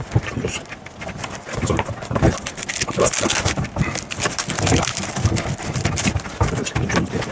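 Hands handling a tablet and a leather tablet case on a wooden table: irregular taps, knocks and rubbing, with a louder brushing scrape about three and a half seconds in.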